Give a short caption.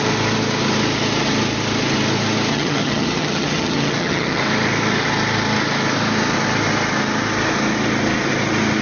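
Craftsman riding lawn tractor engine running steadily at an even speed while the 42-inch deck mows grass.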